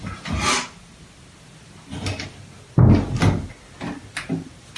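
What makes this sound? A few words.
knocks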